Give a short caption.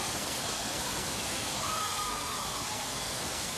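Steady rushing noise of wind and jet engines inside a C-17 cargo hold, with the paratroop door open in flight.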